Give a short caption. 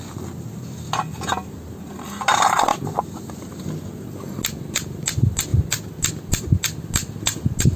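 Flint and steel striking.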